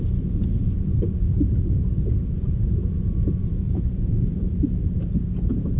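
Low rumble of wind buffeting the camera's microphone on an open boat deck, with a steady low hum running through it that stops shortly before the end.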